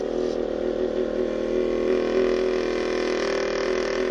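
Homedics Therapist Select Plus percussion massage gun working against the arm, its motor running at a steady, unchanging pitch.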